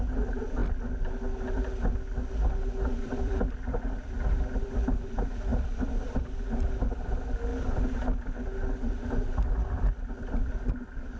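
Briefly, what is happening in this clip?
Rush of water and spray along the hull of an RS800 skiff sailing fast, with wind buffeting the boat-mounted camera's microphone.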